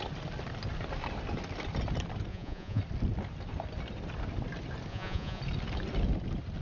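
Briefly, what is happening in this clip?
Front of an aa lava flow creeping forward: cooling clinker blocks clinking, crackling and tumbling, heard as many small sharp clicks over a steady low wind rumble on the microphone.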